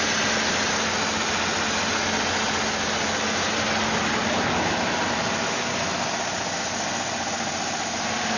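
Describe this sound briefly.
John Deere 6135HF485 13.5-litre six-cylinder diesel engine of a Baldor 350 kW generator set running steadily, heard close up through the open enclosure door.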